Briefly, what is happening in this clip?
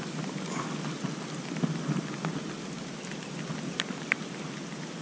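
Steady rain falling, with scattered individual drops tapping close by.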